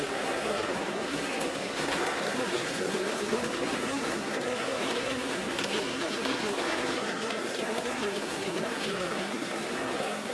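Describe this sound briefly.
Electric tinplate toy gantry crane running steadily as its grab bucket is lowered and raised.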